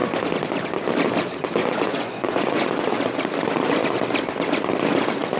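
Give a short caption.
A fireworks display with aerial shells bursting in sharp bangs.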